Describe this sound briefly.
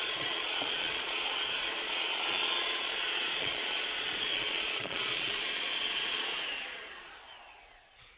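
Aicok electric hand mixer running with dough hooks, kneading flour dough in a bowl: a steady motor whine.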